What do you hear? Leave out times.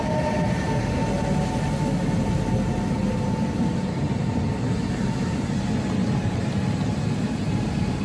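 Trenitalia Jazz ETR 425 electric train pulling into an underground station platform.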